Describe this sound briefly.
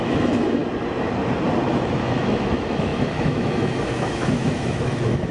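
EMU800 electric multiple unit accelerating away from the platform: the traction motors give a whine that rises in pitch over the wheel rumble and clickety-clack.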